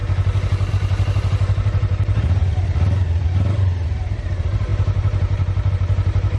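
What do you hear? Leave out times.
2019 Suzuki GSX250R's 248 cc parallel-twin engine idling steadily.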